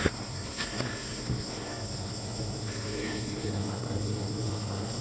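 Insects in the surrounding vegetation giving a steady, high-pitched chirring chorus.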